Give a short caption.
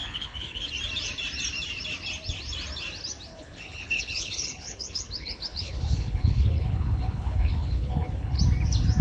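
Black drongos at the nest chirping in rapid trains of short, high notes, in several bouts. Bursts of low rumbling noise come in between.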